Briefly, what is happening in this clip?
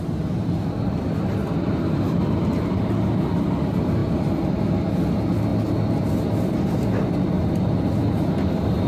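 Supermarket background noise.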